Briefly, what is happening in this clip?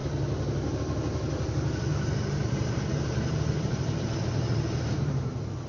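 Ashok Leyland goods truck's diesel engine running steadily on the road, with a low steady hum.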